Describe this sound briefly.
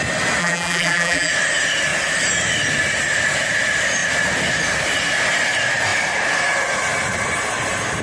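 Thameslink Class 700 electric multiple unit passing non-stop at speed: a steady rushing clatter of wheels on rail with a high whine that slowly falls in pitch.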